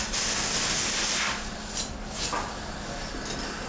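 Dental air-water syringe spraying to rinse the site: one strong hiss of a little over a second, then two short spurts.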